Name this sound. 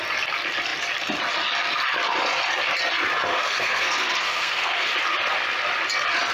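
frying meat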